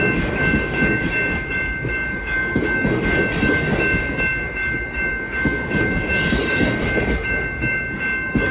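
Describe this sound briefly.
Amtrak Superliner bilevel passenger cars rolling past close by.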